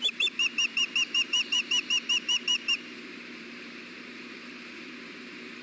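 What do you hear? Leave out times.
Osprey calling.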